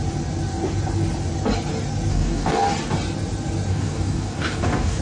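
Cauliflower confit in brown butter sizzling gently in a hot frying pan as the butter melts out of it, over a steady background hum. Two short knocks of kitchenware come about one and a half and three seconds in.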